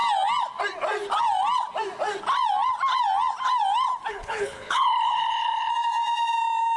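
A high singing voice with a fast wavering pitch, then one long held note from about four and a half seconds in.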